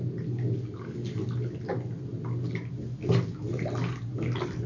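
Thick cooked tallow soap sloshing and splashing as it is stirred briskly with a spatula in an enamel basin, with irregular strokes and scrapes and one louder splash about three seconds in, while alcohol is being worked into the soap base. A steady low hum runs underneath.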